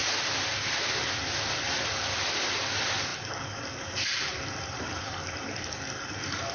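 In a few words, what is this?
water tap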